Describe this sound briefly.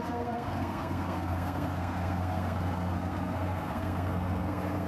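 Rice combine harvester running steadily while cutting a rice field: a constant, even engine drone with a strong low hum.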